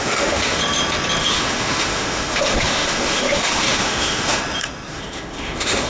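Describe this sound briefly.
Outdoor harbour background: a steady faint hiss with a few scattered sharp clicks and knocks.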